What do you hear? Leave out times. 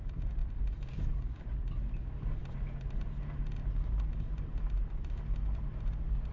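Toyota 4Runner driving along a dirt Forest Service road: a steady low engine drone with frequent small clicks and knocks.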